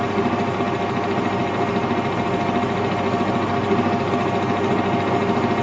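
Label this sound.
music drone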